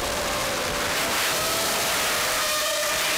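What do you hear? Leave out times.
Bantam 210 racing quadcopter's brushless motors and propellers heard from its onboard camera.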